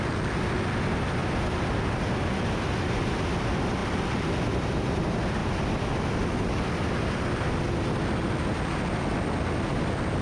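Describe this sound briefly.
Loud, steady wind noise over the camera microphone at highway speed, with the Kawasaki Ninja ZX-10R's inline-four engine holding a steady note underneath.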